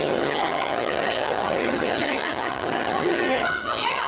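Overlapping chatter of several people talking at once, with no single voice clear.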